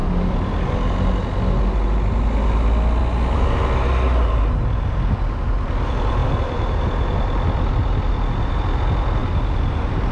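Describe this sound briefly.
Car driving, with the engine note rising and falling as it speeds up and slows, over a steady low road rumble.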